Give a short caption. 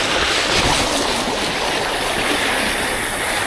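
A small hooked sea trout splashing at the surface over steady water noise.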